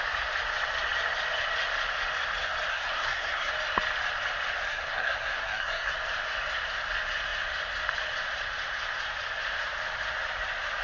hydrophone recording. the boar is passing by...
7 June 2019, 18:40